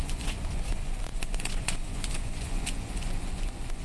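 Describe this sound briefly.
Cabin noise of a moving bus heard from inside: a loud, steady low rumble of engine and road noise, with frequent small clicks and rattles throughout.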